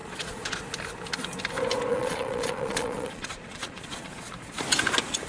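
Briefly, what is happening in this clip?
Screwdriver taking small screws out of the plastic housing of a Toyota RAV4 power window master switch: a run of light clicks and plastic handling knocks.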